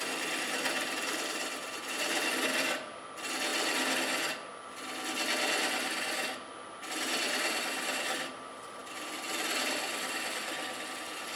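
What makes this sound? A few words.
wood lathe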